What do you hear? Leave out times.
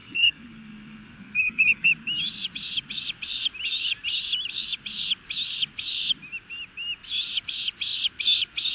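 Ospreys calling at the nest during a fish feeding.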